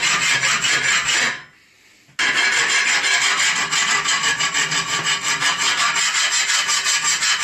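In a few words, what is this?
metal file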